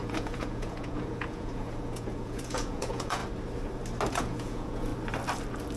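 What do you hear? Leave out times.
Silicone spatula stirring and pressing mackerel, tuna and rice in a nonstick frying pan: scattered soft scrapes and taps.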